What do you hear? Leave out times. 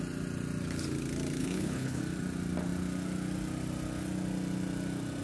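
An engine running steadily at a constant speed, a low even hum.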